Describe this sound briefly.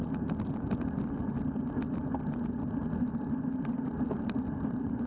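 Steady rumble of wind and road noise from a bicycle on the move, with scattered small clicks and knocks.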